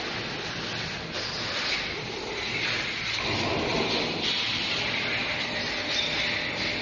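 PET preform injection moulding machine running with its mould closed: a steady mechanical hiss and hum that grows fuller and a little louder about three seconds in.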